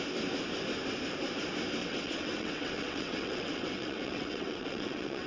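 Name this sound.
steam whistle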